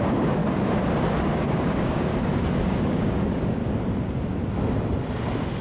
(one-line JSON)
{"title": "台26線南田海岸, Daren Township - rolling stones and waves", "date": "2018-03-23 11:35:00", "description": "Sound of the waves, wind, Wave impact produces rolling stones\nZoom H2n MS+XY", "latitude": "22.25", "longitude": "120.89", "altitude": "4", "timezone": "Asia/Taipei"}